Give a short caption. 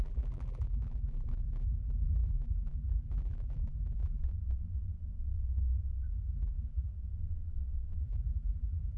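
A car driving slowly over a snow-covered road, heard from a camera mounted outside by the side mirror: a heavy, steady low rumble of wind and road noise on the microphone.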